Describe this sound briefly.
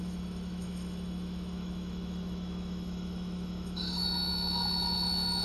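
Mitsubishi HA-LH11K2 servo motor energized on the bench, giving a low steady electrical hum.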